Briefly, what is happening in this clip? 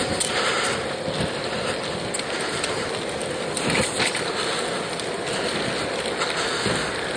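Steady wind and rolling noise from riding a recumbent bicycle, picked up on the rider's earpiece microphone.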